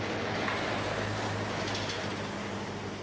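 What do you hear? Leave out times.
Motorway traffic with heavy trucks and cars running, a steady engine hum throughout, and voices faintly in the background.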